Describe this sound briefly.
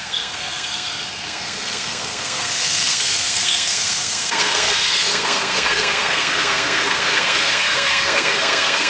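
High-pressure washer spray gun jetting water onto a car's muddy bodywork, a hiss.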